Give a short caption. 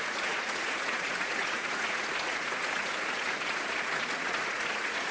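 A large theatre audience applauding steadily for a long time.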